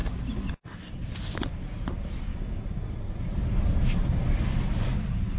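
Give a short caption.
Steady low rumble of wind on the microphone, with short high chirps over it now and then.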